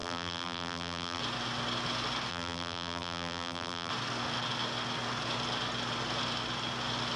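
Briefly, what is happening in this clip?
Film projector running: a steady motor and fan hum with an even mechanical whir.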